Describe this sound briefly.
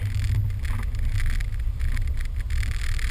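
Steady low rumble of a sled sliding down a packed-snow track, mixed with wind buffeting the microphone.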